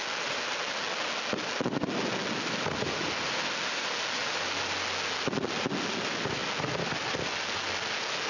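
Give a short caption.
Fireworks display in a continuous barrage: many launches and bursts overlapping with dense crackling, with no pause anywhere.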